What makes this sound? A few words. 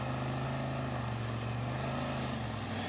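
race car engine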